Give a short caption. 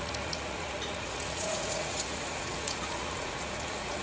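Batter-coated leaf vadis shallow-frying in oil in a pan: a steady, gentle sizzle with a few faint pops.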